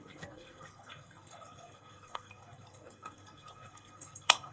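A plastic modem-router being handled: faint small taps and rubbing, then two sharp plastic clicks in quick succession near the end.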